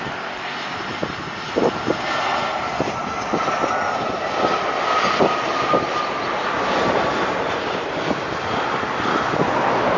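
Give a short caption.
Jet airliner engines on landing approach and touchdown: the engine noise swells and fades several times, with scattered brief crackles.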